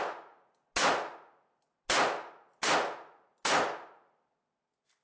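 Five shots from a Charter Arms Undercover .38 Special snub-nose revolver, fired about one a second, each ringing out for about half a second. The cylinder is emptied so the spent cases can be ejected in a speed-reload test.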